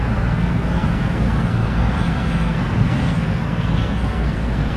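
Steady low rumble and hiss of outdoor background noise, like distant traffic, with faint high chirps.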